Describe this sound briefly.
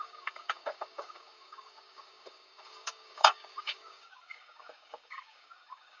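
Scattered clicks, taps and short squeaky scrapes of hand work on a drywall ceiling.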